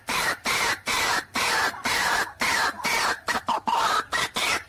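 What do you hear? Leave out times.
White-breasted waterhen calling.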